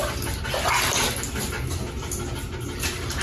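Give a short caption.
Water from a hand shower running over a wet Shiba Inu puppy's coat in a bathtub as it is washed.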